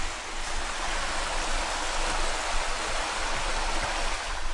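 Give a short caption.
A steady hiss.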